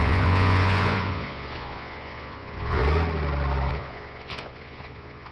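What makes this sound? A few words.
SUV engine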